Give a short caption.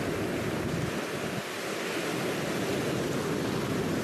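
Sea waves breaking and washing in over a rocky shore of boulders and rounded cobbles: a steady wash of surf that swells and eases.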